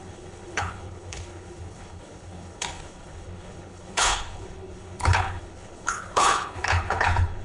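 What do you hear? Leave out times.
Canon F-1N 35 mm SLR film camera's controls being worked by hand: a string of sharp mechanical clicks, some with a short metallic ring, and a few brief ratcheting rattles.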